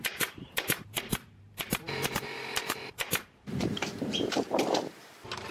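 Corded electric staple gun firing a quick run of about a dozen sharp snaps, driving staples through landscape fabric into the wooden frame of a raised bed. Near the end, a rushing, scraping noise of soil sliding out of a tipped wheelbarrow.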